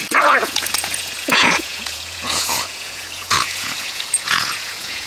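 A Staffordshire bull terrier making about five short, rough noises roughly a second apart while mouthing rubber balls.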